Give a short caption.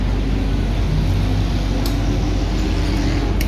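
Large bus diesel engine idling with a steady low rumble. A few faint sharp taps from hand tools on metal sound over it.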